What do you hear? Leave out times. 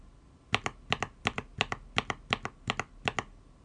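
Akko tactile mechanical keyboard switches (V3 Cream Blue, CS Wine White, CS Lavender Purple, CS Jelly Purple) pressed under keycaps in a keyboard, typed in runs of quick keystrokes with short pauses between.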